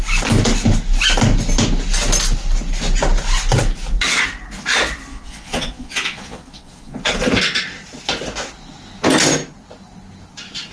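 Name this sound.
bicycle tyre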